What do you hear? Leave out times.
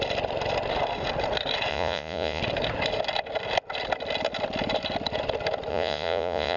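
Go-kart's small gasoline engine running as the kart drives, heard close up from a camera mounted on the kart.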